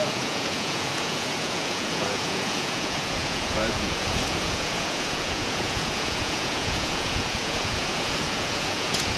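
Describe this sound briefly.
Steady rushing of a flowing river.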